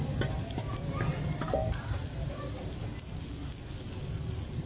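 Garlic, cumin and chillies frying in hot oil in a wok over a gas-cylinder burner for a tarka, stirred with a wooden spoon, with a few clicks of the spoon against the wok in the first couple of seconds. A thin steady high whistle starts about three seconds in and lasts nearly two seconds.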